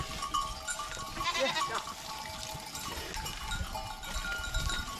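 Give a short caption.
Herd of goats bleating as they crowd together.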